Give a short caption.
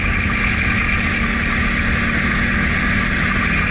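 Snowmobile engine and track running steadily under way.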